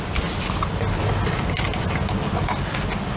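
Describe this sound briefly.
Scattered light clicks and taps of cardstock pieces being handled and pressed down on a craft mat.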